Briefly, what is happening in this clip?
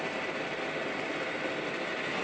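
Freshly overhauled 16K20 screw-cutting lathe running under power, a steady mechanical whir of its gearing and feed drive.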